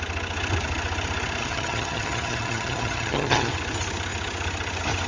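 Al-Ghazi tractor's diesel engine running steadily at idle, with an even low pulse. A brief louder noise breaks in about two-thirds of the way through.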